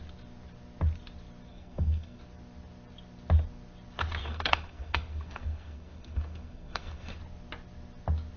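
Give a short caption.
Irregular light clicks and taps of small screws, washers and plastic parts being handled on a workbench, with a few short rustles, over a faint steady hum.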